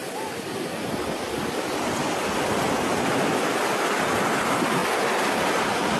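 Small sea waves breaking and washing up over sand at the water's edge: a steady surf hiss that swells a little about halfway through.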